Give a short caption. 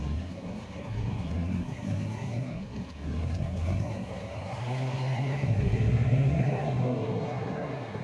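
Pontiac Trans Ams and Firebirds rolling slowly past in a line, their engines rumbling.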